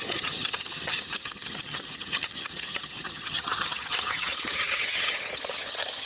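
Lamb shanks sizzling as they sear in a very hot cast-iron Dutch oven, a steady fizzing hiss dotted with small crackling spits. A drizzle of oil goes into the pot partway through, and the sizzle fills out a little after it.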